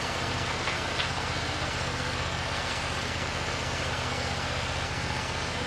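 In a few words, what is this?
mower engine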